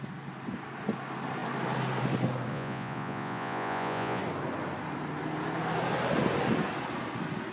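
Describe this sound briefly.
Pagani V12 supercars, a Huayra and a Zonda, driving past one after another at low speed in convoy.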